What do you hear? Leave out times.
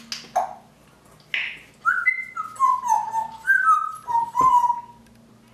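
African grey parrot making about six short, sharp clicking sounds.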